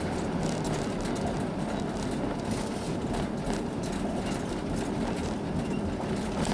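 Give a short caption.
Vehicle driving, heard from inside the cabin: steady road and engine rumble with scattered light rattles and clicks.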